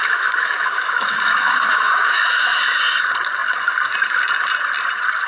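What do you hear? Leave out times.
Underwater reef ambience heard through a camera housing.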